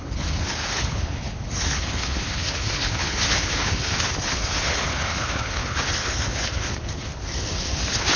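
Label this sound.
leaves rustling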